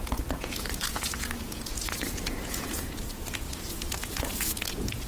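ASMR hand sounds close to the microphone: hands rubbing and working together, giving a run of small irregular crackles and clicks.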